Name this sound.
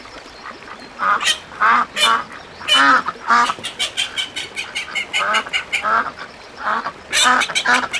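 duck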